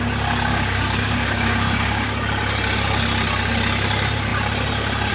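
Swaraj 855 FE tractor's three-cylinder diesel engine running steadily under load as it drives a rotavator through a flooded paddy field.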